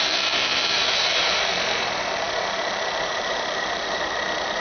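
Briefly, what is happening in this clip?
Saito T2DR twin-cylinder model steam engine running on steam from a small boiler: a steady hiss of steam with a light mechanical whirr.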